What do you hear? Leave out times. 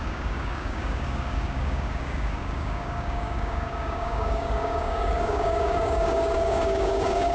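A WAP-7 electric locomotive's horn sounds one long note as the express approaches.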